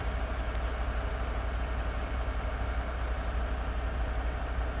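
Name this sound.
vehicle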